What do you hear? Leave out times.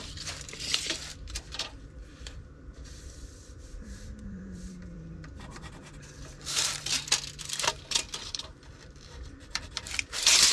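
Wooden boards being handled on sawhorses: irregular rubbing and scraping of lumber sliding on wood, with a few light knocks.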